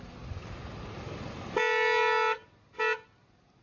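Upgraded aftermarket horn on a Maruti Suzuki WagonR sounding: one honk of just under a second, then a short toot about half a second later.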